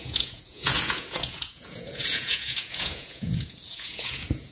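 Wrapping crinkling and tearing as it is peeled off a rifle packed in cosmoline: a string of short, irregular crackling rustles.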